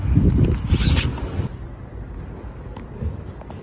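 Sliding glass balcony door being handled and slid along its track, with a short rushing slide about a second in. After that only faint knocks against a quieter room.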